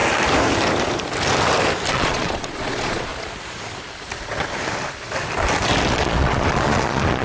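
Wind buffeting the microphone: a rushing, rumbling noise that gets louder and gustier in the last couple of seconds.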